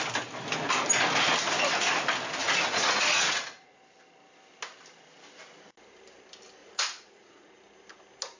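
Sectional garage door rolled down, rattling for about four seconds and stopping abruptly as it shuts. A few sharp separate clicks follow, among them a power strip switch being flicked off.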